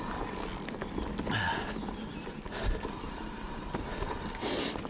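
Electric mountain bike rolling along a dirt woodland single track: tyre noise with the bike rattling and knocking over the trail, plus two short louder rushes, about one and a half seconds in and near the end.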